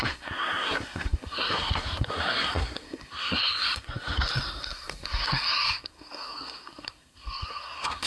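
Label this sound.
breathing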